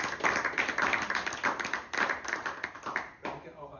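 Applause from a small audience, a dense patter of many hands clapping that stops about three and a half seconds in.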